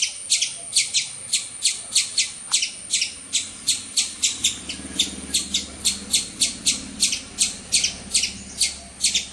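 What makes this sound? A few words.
bird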